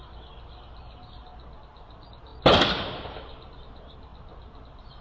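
A single distant rifle shot about two and a half seconds in, sharp, with an echo trailing off over about a second. It is picked up through a home security camera's microphone over a steady background hiss.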